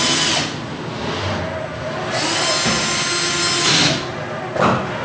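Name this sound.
electric screwdriver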